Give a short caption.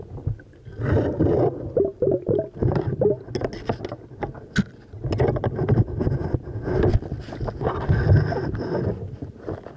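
Muffled underwater handling noise from a camera mounted on a speargun.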